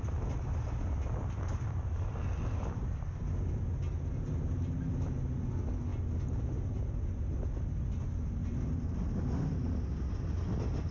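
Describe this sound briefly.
Ford Crown Victoria's V8 racing engine running hard, heard from inside the stripped race car's cabin as a loud, steady low drone mixed with tyre and dirt noise.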